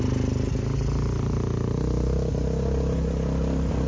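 Tuned motorcycle engine with an open carburettor bell-mouth running steadily just after starting, still cold. It is a little uneven in the first second, then holds an even idle.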